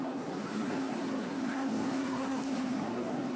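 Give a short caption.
Aerial fireworks going off.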